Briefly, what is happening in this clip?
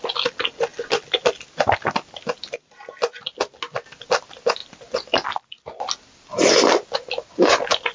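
Close-miked chewing of budae-jjigae stew and rice: many short wet mouth clicks and smacks.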